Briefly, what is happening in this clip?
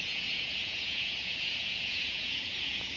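Dense chorus of a large flock of roosting birds in trees, many voices chattering and calling at once into a steady, shrill din.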